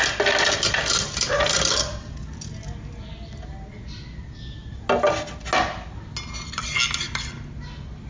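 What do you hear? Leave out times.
Kitchen clatter and clinking: a plastic tub's contents tipped into a tumbler.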